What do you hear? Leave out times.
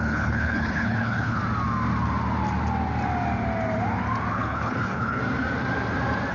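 Fire department emergency vehicle's siren on a slow wail.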